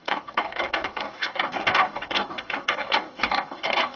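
Hamster activity in a wire-and-plastic cage: a quick, irregular run of sharp clicks and rattles, several a second, starting about a quarter second in.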